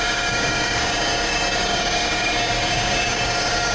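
Emcoturn 140 CNC lathe running a program, its axes moving under servo control: a steady machine whine made of several high, even tones over a low hum.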